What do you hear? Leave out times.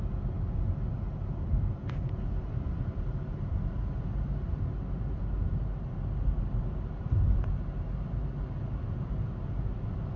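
Steady low road and engine rumble heard inside a moving car's cabin.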